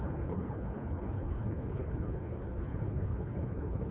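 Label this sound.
jet airliner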